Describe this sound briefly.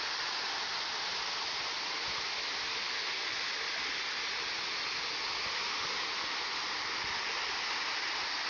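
Thin waterfall falling from a sandstone overhang into a shallow pool, a steady, even hissing rush of splashing water.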